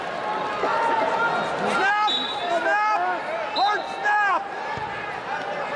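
Short, repeated shouts from coaches and fans over steady arena crowd noise, the yells coming about every half second. A single dull thump about five seconds in.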